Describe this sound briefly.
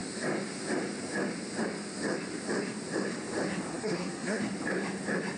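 Steam locomotive working hard as it hauls its train, its exhaust chuffing in a steady, even beat over a constant hiss of steam, heard from a carriage behind the engine.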